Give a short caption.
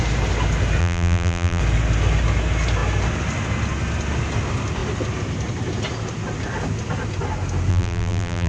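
Heavy diesel dump truck heard from inside its cab while driving on a rough dirt road: a low engine drone under a steady rattle and road noise.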